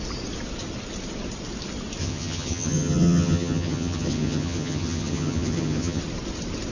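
Steady rain, with a low rumble of thunder swelling about two and a half seconds in and a fainter one near the end.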